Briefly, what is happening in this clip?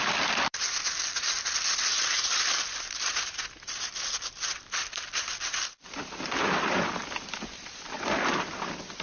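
Black plastic tarp rustling and crinkling in several bursts as it is handled and spread over a stick frame.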